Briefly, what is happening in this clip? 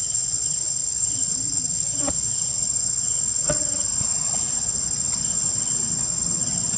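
A chorus of insects sounding one steady, high-pitched tone over a low, steady rumble.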